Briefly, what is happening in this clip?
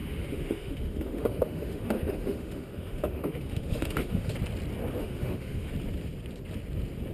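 Wind buffeting a helmet-mounted camera's microphone while a mountain bike descends a loose dirt trail at speed.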